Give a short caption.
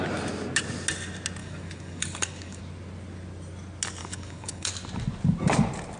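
Scissors snipping a small strip of metal from an aluminium beer can to make a handcuff shim: a handful of sharp, irregularly spaced clicks.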